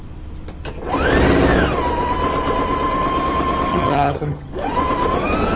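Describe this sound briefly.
Husqvarna Viking electric sewing machine stitching a seam.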